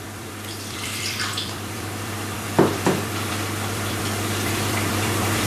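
Lemon juice poured from a glass into a blender jar, trickling and dripping, with two short knocks about two and a half seconds in.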